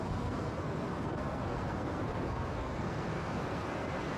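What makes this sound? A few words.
ocean waves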